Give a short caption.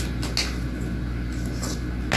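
Trading cards being handled and slid into sleeves.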